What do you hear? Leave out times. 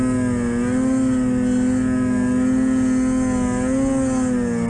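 Snowmobile engine running at high revs while the sled ploughs through deep powder.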